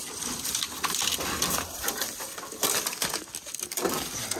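Footsteps crunching through dry grass and debris, an irregular run of crackles and crunches.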